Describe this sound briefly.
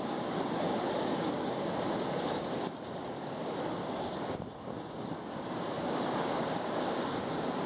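Blizzard wind buffeting the microphone.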